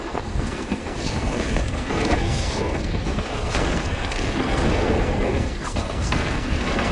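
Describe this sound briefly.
Mountain bike running down a rough dirt trail: a steady rumble and rattle of tyres and frame, with wind on the microphone.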